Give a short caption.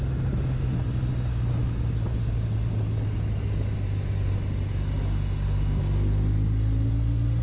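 BMW touring motorcycle engine running under way.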